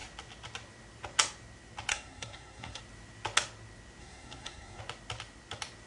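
Keys of a Pen+Gear 12-digit desktop calculator being pressed as figures are added up: a string of soft, irregular clicks, a few of them louder.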